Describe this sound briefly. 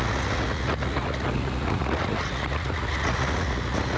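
Yamaha Super Ténéré parallel-twin engine, fitted with a Mivv Speed Edge aftermarket exhaust, running steadily at motorway speed. Its low drone is mixed with heavy wind rushing over the microphone.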